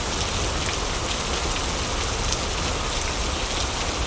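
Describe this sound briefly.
Steady rain falling.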